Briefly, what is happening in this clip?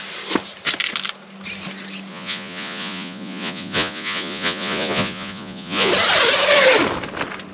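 Nylon tent fabric rustling and shuffling as someone crawls out of a tent.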